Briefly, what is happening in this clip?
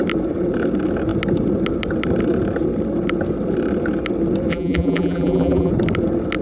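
Steady muffled ride noise from a bicycle climbing slowly on asphalt, picked up by a camera mounted on the bike, with frequent sharp clicks and rattles from the bike.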